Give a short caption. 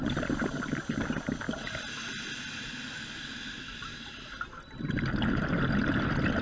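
Scuba diver breathing through a regulator underwater.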